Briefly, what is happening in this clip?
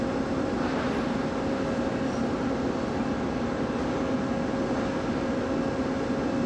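Steady drone of a heavy truck's diesel engine hauling a low-loader at low speed.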